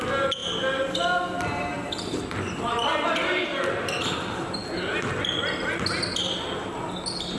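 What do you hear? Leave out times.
Basketball being dribbled on a hardwood gym floor, with indistinct voices of players and spectators and short high squeaks, all echoing in a large gym.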